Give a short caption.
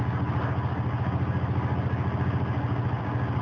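Steady low mechanical hum that does not change.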